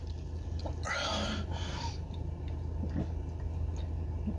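A man drinking soda from a glass bottle: a noisy breath out lasting about a second, starting about a second in, then small mouth and swallowing clicks, over a steady low hum.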